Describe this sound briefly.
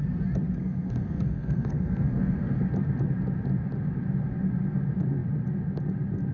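Cabin roar of a Qantas Airbus A380 on its landing rollout, ground spoilers up, as it decelerates down the runway, heard from inside the cabin.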